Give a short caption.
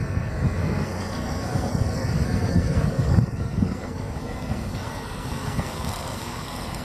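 Wind buffeting the microphone.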